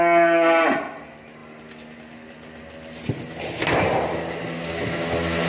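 A cow mooing once: one long call, falling in pitch at first and then held, lasting about a second and a half.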